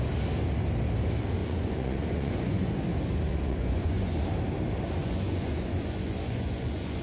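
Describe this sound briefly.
Train running past close by: a steady low rumble with irregular sharp high clacks and squeals from the wheels on the rails.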